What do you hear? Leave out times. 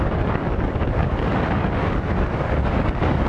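Steady wind rush on the microphone of a camera riding on a moving Yamaha Tricity scooter, mixed with road and scooter running noise, loud and unchanging throughout.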